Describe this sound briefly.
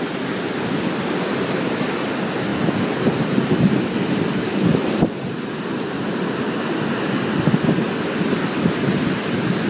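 Ocean surf breaking and washing against a rock jetty, a continuous rushing that swells and eases, with wind gusting on the microphone.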